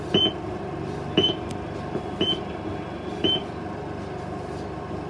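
Four short blips about a second apart from a 16mm film countdown leader's soundtrack, one per number, stopping about three and a half seconds in. A steady hiss and hum runs underneath.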